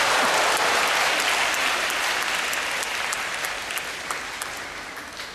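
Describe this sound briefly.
Arena crowd applauding in reaction to a sumo wrestler being pushed out and falling off the ring.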